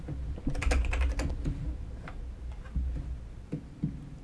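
Computer keyboard and mouse clicks: a quick run of clicks about a second in, then a few scattered single clicks, over a faint low hum.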